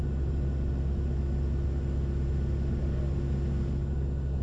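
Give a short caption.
Steady, loud cabin drone of the NOAA WP-3D Orion's four Allison T56 turboprop engines and propellers, heard from the flight deck in flight.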